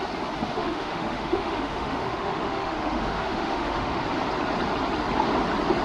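A river running: a steady rush of flowing water, growing slightly louder toward the end.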